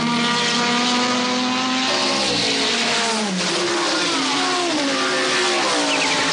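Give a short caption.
Several race car engines at full throttle, their pitches climbing and dropping over one another as the cars change gear and pass.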